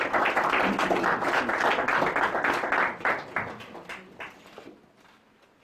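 Audience applauding, dying away about four seconds in, with a few scattered claps after.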